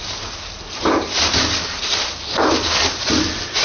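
Boning knife cutting rind and fat from strips of pork on a stainless-steel table: several short scraping strokes.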